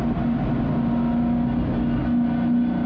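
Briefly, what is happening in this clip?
Racing pickup truck's engine heard from inside the cockpit at race speed.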